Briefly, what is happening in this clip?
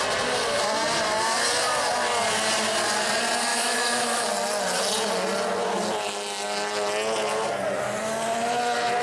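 Racing car engines revving hard on a dirt autocross track, their pitch rising and falling as the cars accelerate and shift.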